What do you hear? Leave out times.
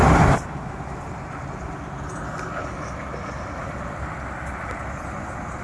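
Dhiman combine harvester running steadily as it works along the crop edge: a continuous low engine drone with a haze of machinery noise.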